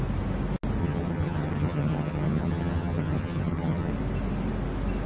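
Steady loud mechanical roar with a low hum, broken once by a brief dropout just under a second in.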